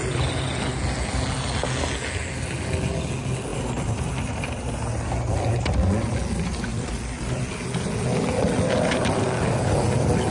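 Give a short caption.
A 00 gauge model GWR 'Bulldog' 4-4-0 locomotive running along the track, its small electric motor humming steadily and its wheels rolling on the rails.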